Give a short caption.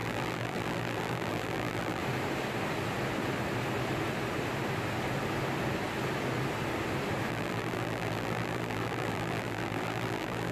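Heavy rain drumming steadily on a corrugated metal roof, heard from inside the house.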